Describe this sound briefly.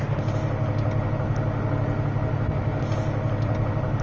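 Diesel engine of a Smeal 100-foot aerial ladder truck running steadily at idle, with a few faint clicks.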